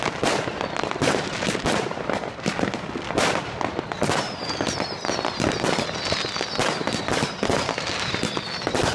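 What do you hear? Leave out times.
Consumer fireworks going off without pause: a dense, continuous volley of bangs and crackles from firecrackers and rockets, with thin high whistles falling in pitch now and then.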